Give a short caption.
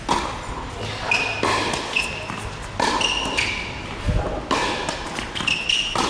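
Tennis rally on a hard court.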